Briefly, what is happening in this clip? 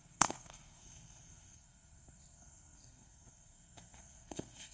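Cricket bat striking the ball.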